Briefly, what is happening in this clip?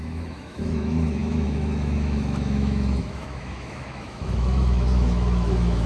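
A motor vehicle's engine running.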